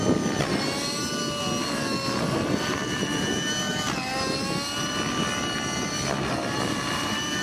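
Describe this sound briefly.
Align T-Rex 600N nitro RC helicopter's 50-size glow engine and rotors flying hard 3D aerobatics: a high engine whine that swoops up and down in pitch over and over with the manoeuvres and passes.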